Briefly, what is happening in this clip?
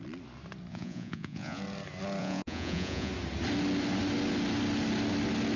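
Dirt bike engine revving up and down again and again through gear changes while riding a motocross track.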